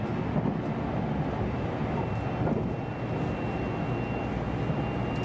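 JR West Special Rapid commuter train running at speed, heard from inside the passenger car: a steady rumble of wheels on the rails with a thin high whine from about one and a half seconds in, and a sharp click near the end.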